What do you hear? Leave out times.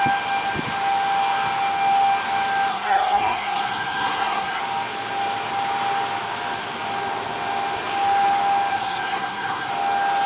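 Outdoor tornado warning siren sounding one steady wail with a few overtones, swelling and fading slightly.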